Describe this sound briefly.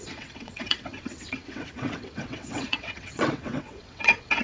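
Knife blade scraping and prying at the old glued paper cone and rusty steel frame of a speaker woofer as the cone is cut free, making irregular scratchy scrapes and small clicks.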